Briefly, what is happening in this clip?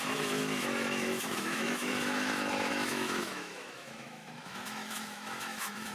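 Petrol brush cutter's small engine running at high revs while it cuts dry grass and weeds, its pitch rising and falling over and over as the throttle is worked.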